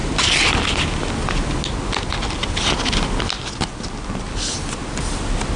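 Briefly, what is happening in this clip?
A square of origami paper being folded and creased by hand.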